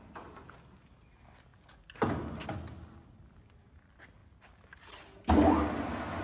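Victor 660 x 3000 centre lathe: its running noise dies away at the start, a few light clicks and a clunk follow about one and a half seconds in, then the spindle starts with a sudden loud surge about five seconds in and the chuck keeps running steadily.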